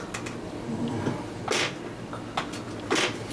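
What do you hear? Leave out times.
About a dozen sharp, irregularly spaced clicks and clacks of hard plastic and metal as fingers work at the front panel of a 1985 Emerson portable TV set, fishing out a penny lodged inside.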